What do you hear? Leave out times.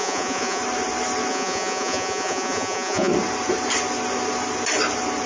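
Steady hum of a running induction cooktop.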